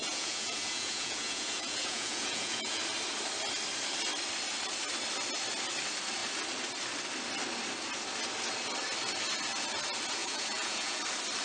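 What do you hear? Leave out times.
Märklin HO model train running on the track: the steady whir of the locomotive's electric motor and the rattle of its wheels over the rails, unbroken throughout.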